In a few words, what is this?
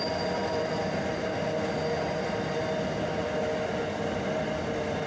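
freight train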